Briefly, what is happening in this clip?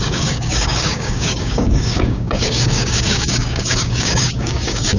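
Frost and snow being scraped off a car window's glass.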